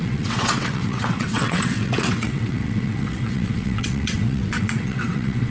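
Small clicks and taps of steel shears and hand tools being handled and set down on a workbench, a few separate ticks with the sharpest about four seconds in, over a steady low hum.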